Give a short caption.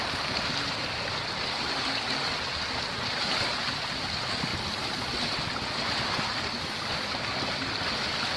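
Steady rush of water along the hull of a small sailboat under sail, with wind buffeting the microphone in irregular low gusts.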